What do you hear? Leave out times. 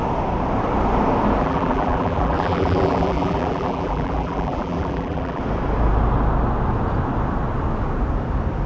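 A car driving in city traffic: a steady low rumble of engine and road with tyre noise, swelling a couple of times as the traffic noise rises and falls.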